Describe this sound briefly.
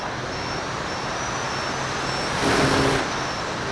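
Electric motor and propeller of a Dynam DC-3 RC model plane humming in flight, picked up by an onboard camera with wind rushing over its microphone.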